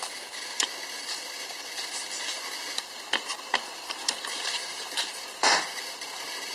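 Guinea pig chewing crisp lettuce: a string of short, sharp crunching clicks, with one much louder sharp crack about five and a half seconds in.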